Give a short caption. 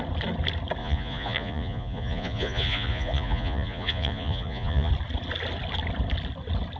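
Water trickling and lapping along the hull of a small sailboat under way in light air, with many small ticks and a low wind rumble on the microphone.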